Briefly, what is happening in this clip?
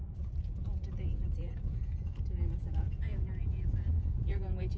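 Steady low road and engine rumble inside a moving car's cabin.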